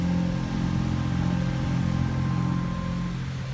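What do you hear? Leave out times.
A loud, steady low drone over the hiss of falling water spray at a water-screen fountain show.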